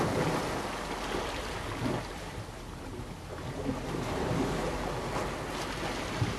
Jiayo, Ponso no Tao - Hiding in the rocks
Hiding in the rocks, In the beach, Sound of the waves
Zoom H2n MS +XY